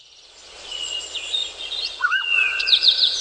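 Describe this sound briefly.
Wild birds singing and chirping, many short overlapping calls and trills.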